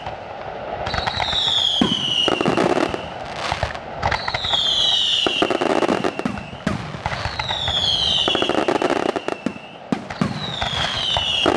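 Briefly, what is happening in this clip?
Fireworks display: sharp bangs and crackling from bursting shells and ground effects.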